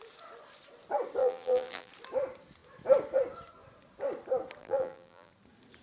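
Dog barking: short, pitched barks in several quick bursts of two or three, with gaps in between.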